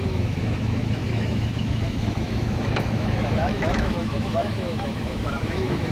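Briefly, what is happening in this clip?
Steady low hum of an idling vehicle engine under scattered, faint voices of people nearby.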